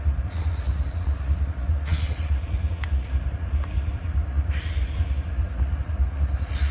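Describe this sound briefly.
Diesel locomotives rumbling low and steady as Illinois Central SD70 units switch slowly through the yard, with wind buffeting the microphone.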